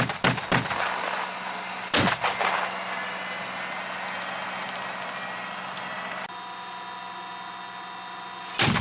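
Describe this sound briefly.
LAV-25 light armored vehicle's 25 mm turret chain gun firing.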